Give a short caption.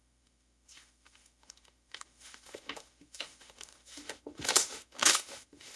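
Thick white slime being pulled, stretched and squeezed by hand, giving off rapid sticky crackles and pops.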